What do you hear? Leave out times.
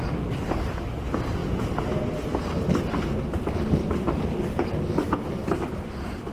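Footsteps and handheld-camera handling knocks while walking briskly down a hard-floored corridor, over a steady low rumble.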